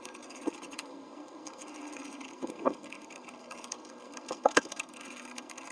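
Light metallic clicks and scrapes of a hand tool working on a lawn mower engine's carburettor linkage, the engine being reassembled, with a sharper click about four and a half seconds in.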